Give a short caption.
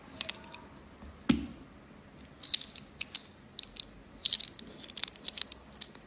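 Small stainless steel swivel pulley blocks handled and turned over, metal clinking and clicking against metal in scattered sharp ticks.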